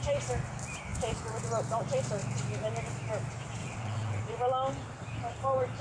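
Hoofbeats of a horse trotting and cantering over grass on a lunge line, with faint voices.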